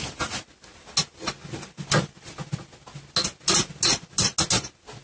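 Sharp clicks and small knocks from hands working the keyless chuck of a Scheppach DP19 Vario drill press while the machine is stopped, as a drill bit is changed for an 8 mm one. There is a soft knock at the start, scattered single clicks, and then a quick run of six or seven sharp clicks about three and a half seconds in.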